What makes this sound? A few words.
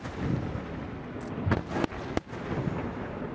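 fireworks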